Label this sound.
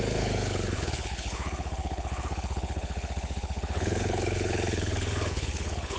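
motorcycle engine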